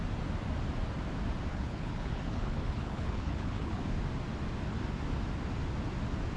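Steady rushing roar of the Sultan waterfall and the river in the gorge below. Near the end the upper hiss cuts off abruptly.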